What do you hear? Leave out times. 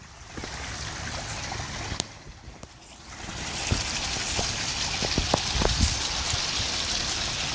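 G-scale Bachmann 4-6-0 model train running on its track, its electric motor humming under the rattle of wheels on rail.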